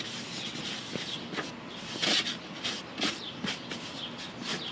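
A hand wiping polyurethane across a sheet of foam core board, then handling the board: irregular rubbing and rustling scrapes, the loudest about one and a half seconds in.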